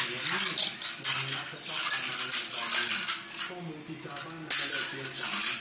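Small plastic toy car rattled and scraped back and forth on a hard tiled floor: a busy, uneven clatter of plastic on tile.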